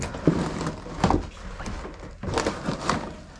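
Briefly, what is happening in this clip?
Irregular wooden knocks and thumps, about a dozen, with scraping and rustling between them: junk and flooring being handled and moved about during cleanup.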